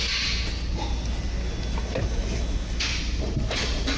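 Loose car dashboard plastics being handled during removal: scattered light clicks and brief rustles, over a steady low hum.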